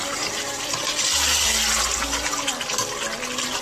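Chicken gizzards sizzling and bubbling in a hot stainless steel pot while a metal ladle stirs them, with a few sharp clicks of the ladle against the pot.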